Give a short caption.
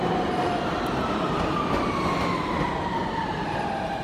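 New York R160 subway train with Siemens propulsion pulling into a station: wheels rumbling and clattering on the rails.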